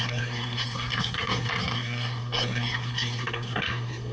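Wire whisk stirring a thin milk, sugar and cornstarch pudding mixture in a stainless steel bowl, ticking and scraping against the metal at an uneven pace. A steady low hum runs underneath.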